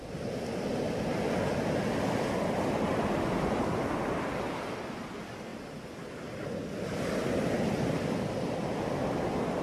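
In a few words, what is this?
rushing noise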